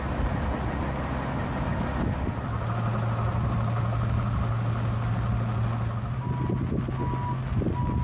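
Farm vehicle engine running steadily, with a reversing alarm beeping three times near the end.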